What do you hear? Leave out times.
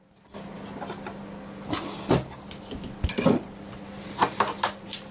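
Small metal tools clinking and tapping on a workbench during soldering work: a handful of sharp clicks and clinks.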